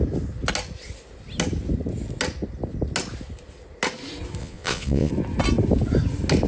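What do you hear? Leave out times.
Hand tools digging and scraping dry, earthy ground.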